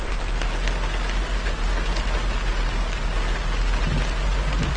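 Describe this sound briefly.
A car driving on an expressway in the rain: a steady hiss of rain and wet-tyre spray over a deep, constant road rumble.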